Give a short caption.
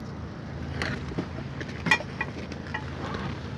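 Footsteps on asphalt and the scuffing and knocking of a handheld phone being carried, in irregular thumps.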